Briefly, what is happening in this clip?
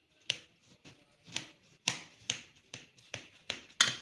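Knife cutting through semolina halwa in a steel plate, the blade clicking and scraping against the metal in irregular sharp taps.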